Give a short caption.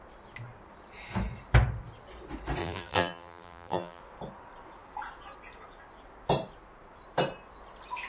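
Mugs and kitchenware handled at a kitchen counter while coffee is made: a string of separate clinks and knocks.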